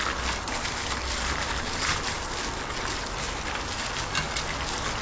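Wet, irregular squishing and smacking as a plastic-gloved hand mixes chicken feet in a thick spicy sauce in a stainless steel bowl. A steady low hum runs underneath.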